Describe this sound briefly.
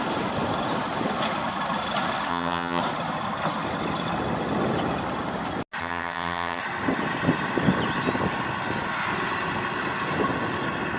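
Two-foot narrow-gauge diesel locomotive's engine running steadily as it hauls a short train of small wagons.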